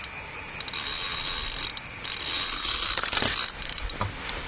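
Fishing reel's free-spool ratchet clicking fast as line is pulled off: a fish has taken the bait and is running. The clicking breaks off briefly a few times.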